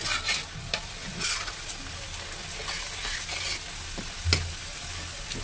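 A steel spoon stirs and scrapes onion-garlic masala paste around an iron kadhai over a steady sizzle on high flame. There is one sharp tap about four and a half seconds in.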